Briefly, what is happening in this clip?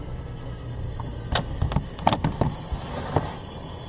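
Steady low drone of a BAe Jetstream 32's turboprop engines heard from inside the cockpit.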